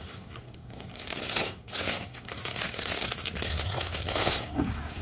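Clear plastic bag crinkling and rustling in bursts as a small car amplifier is pulled out of it by hand.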